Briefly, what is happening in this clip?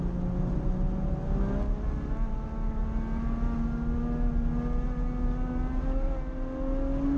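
Porsche 911 Carrera 2 (997) flat-six engine under hard track driving, heard from inside the cabin.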